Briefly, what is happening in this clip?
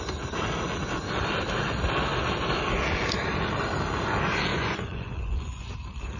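Strong cold wind buffeting the microphone.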